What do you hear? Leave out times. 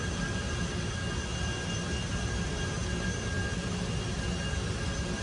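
Steady loud roar of power-plant machinery, heaviest in the low end, with several thin, steady whining tones over it.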